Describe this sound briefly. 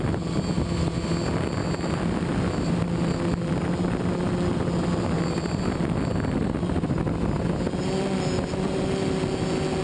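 DJI Phantom quadcopter's four motors and propellers whirring steadily, heard loud and close through the GoPro mounted on the drone, with wind rushing over the microphone.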